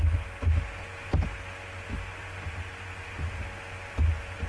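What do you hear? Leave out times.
Computer keyboard being typed on, its keystrokes picked up as irregular dull thumps with a few sharper clicks, over a faint steady electrical hum.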